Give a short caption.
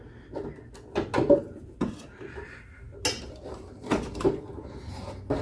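Irregular clicks, knocks and light scrapes of a full-height Tandon floppy drive being worked loose and slid out of an IBM 5150's drive bay by hand, the drive catching on a jumper pack on the board.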